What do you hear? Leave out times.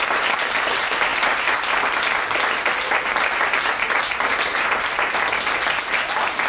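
Audience applauding steadily.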